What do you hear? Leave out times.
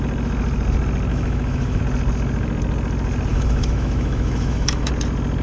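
Boat's inboard engine running steadily under load from a high-output alternator charging the batteries.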